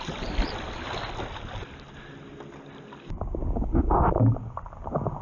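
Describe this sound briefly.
Water sloshing and splashing.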